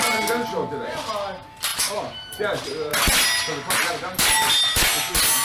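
.22 rimfire rifle firing several quick shots, each answered by the ringing clang of a steel target plate being hit.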